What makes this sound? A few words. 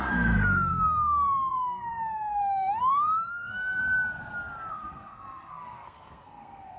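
ambulance siren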